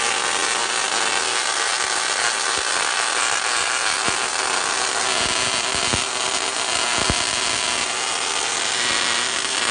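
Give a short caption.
Homemade spark-gap Tesla coil with a salt-water capacitor and water top load running continuously, its spark discharge giving a steady harsh buzzing noise.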